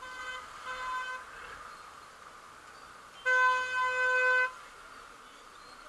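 A single-note vehicle horn sounds two short, fainter toots near the start, then one loud blast of about a second roughly three and a half seconds in. Steady traffic and wind noise runs underneath.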